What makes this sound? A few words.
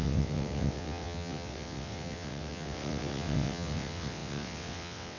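rain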